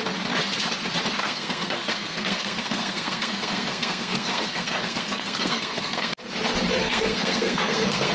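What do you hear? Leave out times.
Small light clicks and taps of spices, shallots and garlic cloves being set down by hand on a stone mortar, over a steady hiss of background noise.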